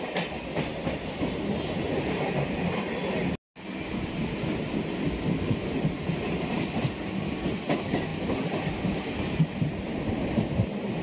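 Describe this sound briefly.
Chennai suburban electric multiple-unit train running: a steady rumble with the clatter of wheels over rail joints.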